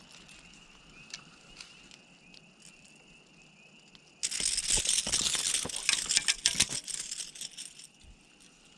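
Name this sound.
leaves rustling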